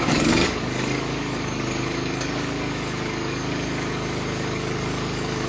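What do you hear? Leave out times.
Wado SX1392 tracked snowblower engine running steadily.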